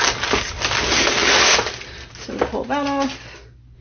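Thin clear plastic protective film rustling and crackling as it is handled on the face of an LED light pad, for about the first two seconds.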